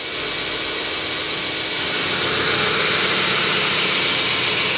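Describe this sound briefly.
Belt grinder with a coarse 24-grit abrasive belt grinding a knife bevel, the blade held in a grinding jig against the running belt. A steady grinding hiss over the motor hum, louder during each pass and dropping back between passes, about four passes in all.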